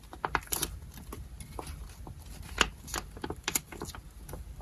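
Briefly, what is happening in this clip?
A sheet of origami paper being folded and creased by hand: an irregular patter of small paper crackles and rustles, with sharper clicks here and there.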